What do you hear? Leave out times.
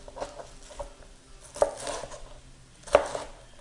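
Kitchen knife chopping green cabbage on a plastic cutting board: irregular crisp cuts with knocks of the blade on the board.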